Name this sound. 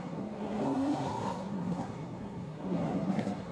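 car engine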